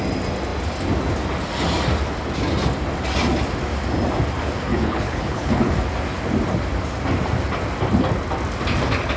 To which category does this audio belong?
Soundscapes > Urban